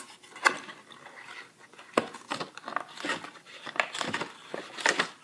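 A Jefferson nickel being pushed into its hole in a cardboard coin album: a quiet run of short scratchy scrapes and rubs as the coin and board are worked, with one sharp click about two seconds in.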